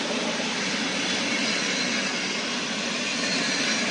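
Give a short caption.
Diesel-hauled passenger train passing.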